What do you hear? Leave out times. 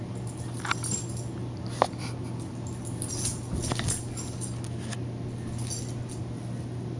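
A small dog making a handful of brief, sharp sounds as it plays.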